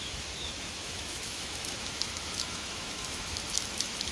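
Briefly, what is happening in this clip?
A urine stream splashing and pattering onto the top of an upturned clay pot.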